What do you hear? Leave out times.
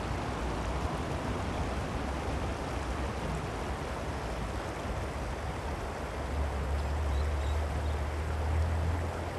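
Ak-Buura river water rushing steadily.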